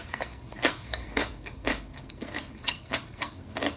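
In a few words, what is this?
chewing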